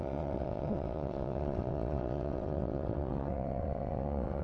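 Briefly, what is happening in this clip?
Motorcycle engines running steadily at cruising speed, with wind and road noise.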